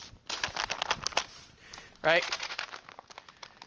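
A quick run of light clicks and rustling from practice swords being handled, about half a second to one and a half seconds in, with a few fainter clicks later.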